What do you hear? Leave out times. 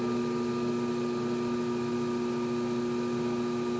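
Electric potter's wheel running at a steady speed: a constant motor hum made of several fixed pitches.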